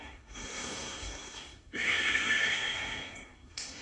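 A person breathing audibly while holding a yoga pose: two long, faint breaths one after the other, the second a little stronger.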